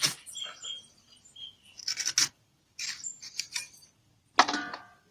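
Raw green mango being sliced against an upright curved cutting blade: a few short scraping cuts with pauses between them.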